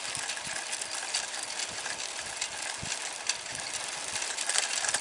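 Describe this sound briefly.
Bicycle ride noise: the bike rattling and clicking as it rolls along, a steady hiss with many quick ticks scattered through it.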